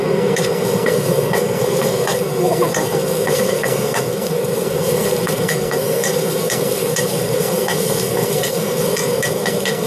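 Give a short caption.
Metal spatula stirring and scraping chopped aromatics around a wok of sizzling oil, over a steady hiss.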